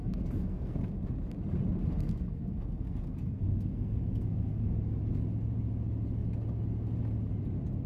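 Pickup truck driving on a dirt road, heard from inside the cab: steady engine and tyre rumble. A steady low drone comes in about three and a half seconds in and drops out shortly before the end.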